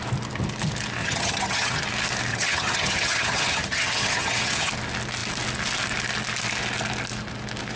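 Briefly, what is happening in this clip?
Crunchy slime full of foam beads being squeezed and kneaded by hand.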